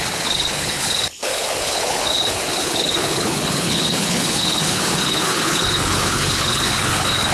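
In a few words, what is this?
insect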